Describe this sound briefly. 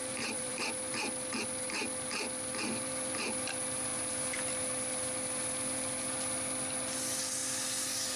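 Clicks and handling noise from the mini lathe's slide handles.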